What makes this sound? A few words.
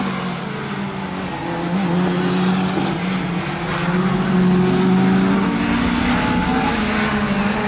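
race car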